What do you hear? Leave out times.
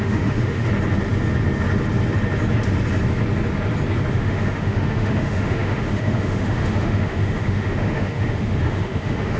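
Claas Lexion 770 combine harvester running at work, heard from inside the cab.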